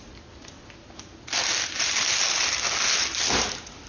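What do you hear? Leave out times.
Clear plastic packaging crinkling in bursts as it is handled.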